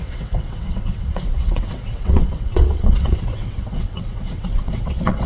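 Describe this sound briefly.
Hand screwdriver driving the bottom mounting screw of a 220 V dryer receptacle into a plastic electrical box: faint scraping and light clicking.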